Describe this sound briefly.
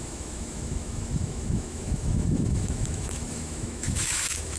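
Footsteps scuffing over the ground with irregular thuds.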